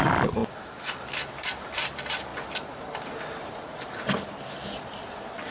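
Hands working a child's bike's front axle, fitting the safety washer and axle nut against the fork: a short loud rush of noise just after the start, then a few faint light clicks of metal parts being handled.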